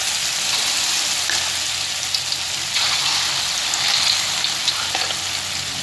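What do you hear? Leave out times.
Tofu, egg and sausage balls deep-frying in hot oil in an aluminium wok: a steady sizzle with crackles and pops, swelling several times as fresh balls of batter are dropped in.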